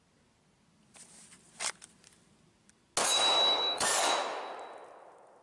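Two pistol shots just under a second apart, each followed by a metallic ring and a long echo that fades over about two seconds. A short click comes about one and a half seconds in, before the shots.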